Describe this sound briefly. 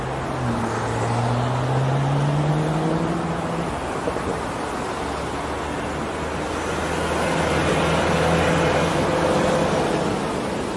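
City road traffic heard from a camera on a car's roof: a steady rush of road noise.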